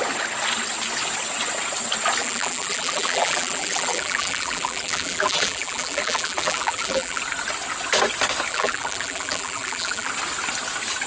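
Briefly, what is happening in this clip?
Water trickling and splashing, broken by many small splashes or knocks.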